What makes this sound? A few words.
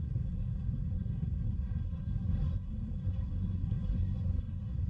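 train horn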